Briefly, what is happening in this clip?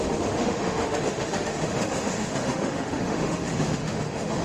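Freight train cars rolling past close by: a steady rumble of wheels on rail with continual clicking as the wheels pass over the track.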